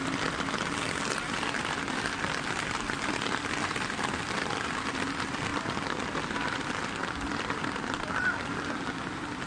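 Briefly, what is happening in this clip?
Steady rain falling continuously, an even hiss.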